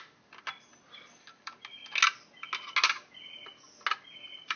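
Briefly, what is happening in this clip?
HEI distributor cap being unlatched and lifted off: a string of sharp plastic clicks and knocks.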